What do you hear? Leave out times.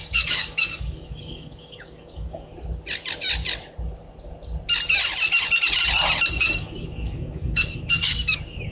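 Wild birds calling in the bushveld, with harsh, squawking calls.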